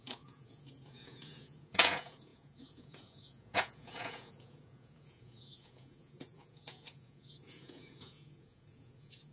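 Plastic clicks and snaps from an HP 17A toner cartridge as its end cap is pried off with a thin metal tool: one sharp, loud snap about one and a half seconds in and a second one about three and a half seconds in, among light ticks and the rustle of the plastic being handled. A low steady hum runs underneath.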